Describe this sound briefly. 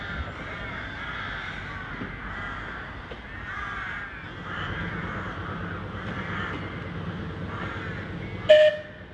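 Crows cawing over and over in the trees, over the low rumble of a heritage electric tram standing at the station.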